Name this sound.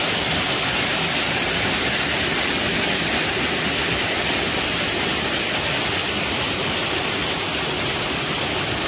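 stream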